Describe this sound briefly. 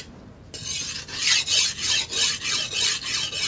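Steel machete blade being sharpened by hand on a wet stone: fast back-and-forth scraping strokes, broken by three brief pauses.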